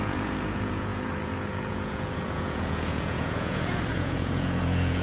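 An engine running steadily, a low, even drone.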